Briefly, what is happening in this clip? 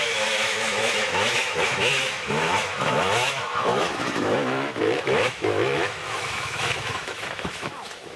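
Yamaha dirt bike engine revving up and down as the bike climbs a rough dirt trail and passes close by, with the pitch rising and falling over and over as the rider works the throttle.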